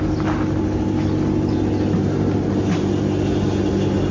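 A steady, low mechanical hum made of a few even tones, with a few faint light clicks.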